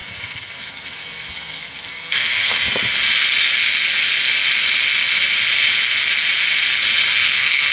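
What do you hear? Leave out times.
Battery-powered K'nex motor driving a plastic K'nex gearbox, a steady whirring with the clatter of plastic gears meshing.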